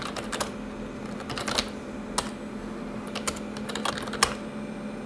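Typing on an SGI computer keyboard: irregular key clicks, a few a second, over a steady low hum.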